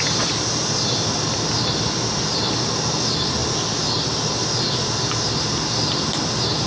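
Steady high-pitched chirring of insects outdoors, with a few sharp clicks near the end as a plastic fertilizer bottle is handled, the loudest just before the end.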